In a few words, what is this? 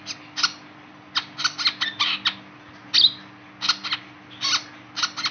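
sunbird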